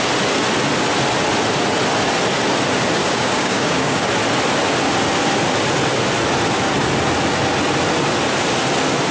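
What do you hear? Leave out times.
Julun SPG automatic granite polishing line running: a loud, steady wash of noise from its row of polishing heads and their cooling water, with no change in level.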